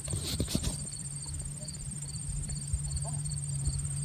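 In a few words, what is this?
duck call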